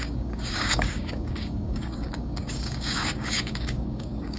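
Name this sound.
paper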